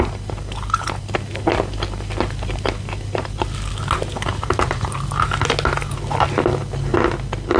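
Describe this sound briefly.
Close-miked biting and chewing of a chunk of Bashkir edible clay, the 'ryzhik' variety: many sharp, dry crunches in quick, irregular succession, with short pauses between bites.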